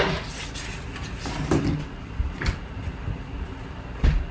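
Hands handling and unfolding a pinstriped baseball jersey on a table: soft handling noise with several light knocks, the loudest near the end.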